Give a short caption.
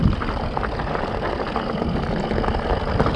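Mountain bike rolling over a loose gravel and stone track: tyres crunching on stones and the bike rattling.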